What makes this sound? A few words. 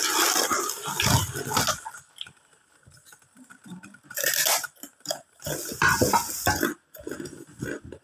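plastic bag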